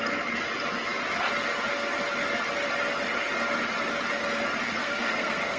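Small milling machine running steadily: an even motor-and-spindle whir with a faint constant whine.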